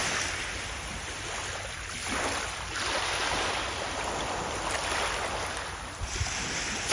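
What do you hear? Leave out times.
Small sea waves breaking and washing up a pebble beach.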